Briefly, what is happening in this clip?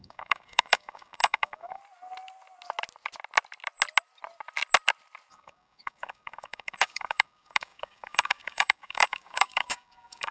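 Scissors cutting through wooden popsicle sticks: a string of sharp, irregular snaps, a few loud cracks among many lighter clicks.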